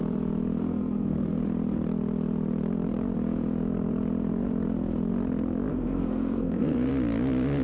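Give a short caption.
Off-road race vehicle's engine heard onboard, running at a steady speed.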